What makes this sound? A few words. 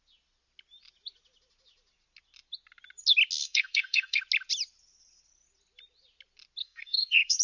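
bird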